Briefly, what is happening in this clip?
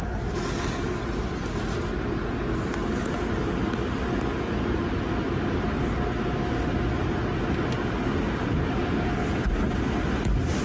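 Tunnel car wash equipment running: a steady loud rush of air and machinery.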